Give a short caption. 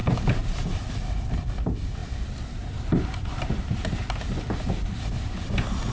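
Chenille microfiber mitt wiping a whiteboard.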